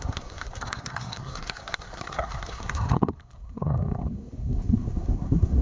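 Underwater sound heard through a camera's waterproof housing: muffled water movement with a crackle of small clicks, turning into heavier low churning from about three seconds in.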